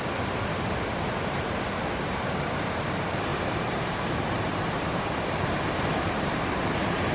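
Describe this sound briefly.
Steady, even noise of breaking ocean surf and wind on the microphone, with no distinct events.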